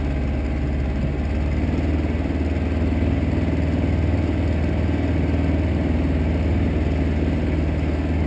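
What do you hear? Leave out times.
Suzuki DT-40 two-stroke outboard motor running steadily, pushing a skiff along.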